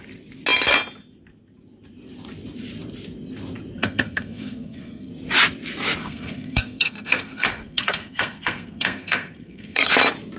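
A steel wrench tapping and clinking against a Honda CB150R's starter motor to knock it loose from the engine case after its bolts are out: a string of sharp metallic taps, several half a second in places, with a few louder knocks.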